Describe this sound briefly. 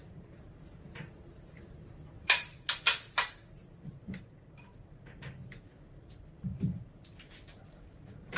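Espresso-making sounds at a Nuovo Simonelli Oscar. A few sharp taps and knocks come first.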